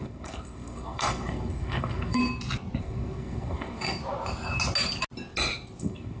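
A spoon and ceramic bowls clinking and knocking on a table: a handful of separate clinks spread over several seconds, one ringing briefly, as dishes are moved and food is scooped from a plate.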